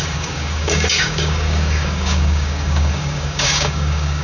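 A steady low hum with about four short sharp clicks over it, the loudest near three and a half seconds in.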